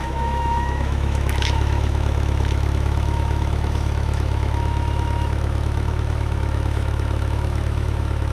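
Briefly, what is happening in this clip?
Hyster LPG forklift's engine running.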